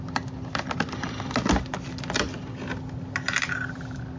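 Scattered small clicks and taps as hands handle a fashion doll and its plastic parts, with a few louder knocks a little past the middle.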